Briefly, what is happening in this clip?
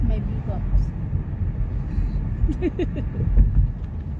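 Cabin noise of a car driving on city streets: a steady low road-and-engine rumble.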